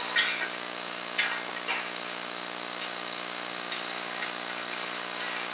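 Steady low mechanical hum with a few short soft clicks in the first two seconds.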